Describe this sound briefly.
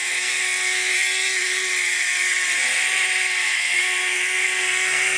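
Electric motor and gear train of a 1960s Lindberg HO switcher locomotive running hard, a steady whine with a harsh, drill-like grinding noise over it: the motor's bearings are worn out.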